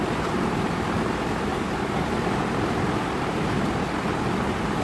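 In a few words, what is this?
background noise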